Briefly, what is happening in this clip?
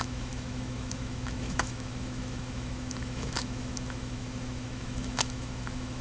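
Ornate box turtle biting and crunching a cockroach in its beak.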